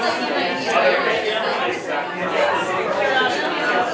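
Indistinct chatter: several people talking at once in a room, with no single voice clear enough to make out words.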